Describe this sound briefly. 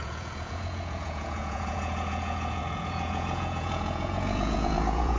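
Ford medium-duty tow truck's engine running as the truck drives past.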